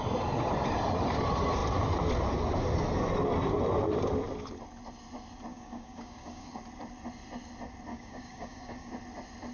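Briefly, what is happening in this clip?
Narrow-gauge Fairlie steam locomotive approaching at low speed, its rhythmic exhaust beats growing louder as it draws near. Before that, a steam locomotive runs toward the microphone.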